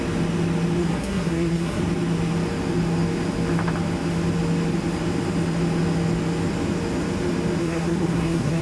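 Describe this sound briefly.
Boeing 737-800's CFM56 turbofan engines idling during taxi, heard from inside the cabin: a steady hum with a few steady tones and the odd faint tick.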